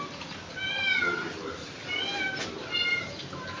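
A six-month-old German Shepherd puppy whining: four or five short, high-pitched whines, the longest about a second in and falling in pitch at its end.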